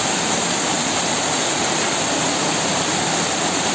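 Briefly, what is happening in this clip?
Heavy rain pouring down, a steady, dense hiss.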